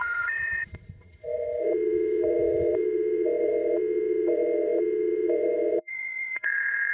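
Telephone network tones from a failed mobile call. A steady tone breaks into three short tones stepping upward, the special information tones of a number not in service. These are followed by a repeating two-note tone pattern and, near the end, two short high beeps.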